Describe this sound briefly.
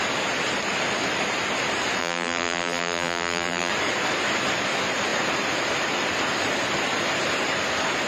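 Heavy hailstorm with rain: hailstones and rain pouring down in a dense, steady hiss that never lets up.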